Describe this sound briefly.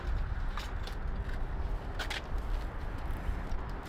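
Cases of 2-liter soda bottles being pulled from a delivery truck's side bays and set down in a stack: repeated knocks and clatters of plastic bottles and crates.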